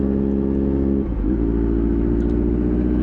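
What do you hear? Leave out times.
Kawasaki Z900 inline-four motorcycle engine with an aftermarket exhaust, running steadily at low revs while cruising.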